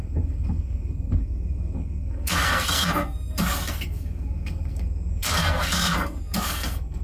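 Catamaran's port engine cranked by its starter in short bursts, about two and a half and five and a half seconds in, without catching: it fails to start. A steady low engine rumble runs underneath.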